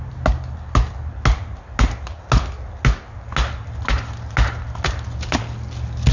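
A Spyderco Bushcraft knife being batoned through a branch: a wooden stick knocks sharply on the knife's spine about a dozen times, roughly twice a second, driving the blade into the wood.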